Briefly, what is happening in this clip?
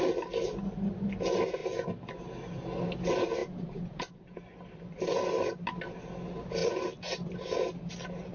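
Slurping of cold soy-milk noodles (kongguksu) straight from the rim of a stainless-steel pot.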